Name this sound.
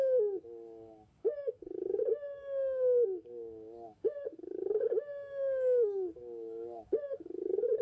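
dove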